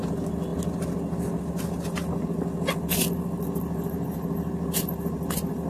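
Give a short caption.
A silicone spatula pressing and smoothing soft coconut burfi mixture in a metal baking tray: scattered light clicks and scrapes. A steady low hum runs underneath.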